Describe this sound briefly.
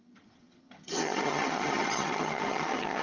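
A few sharp clicks as the controls are set.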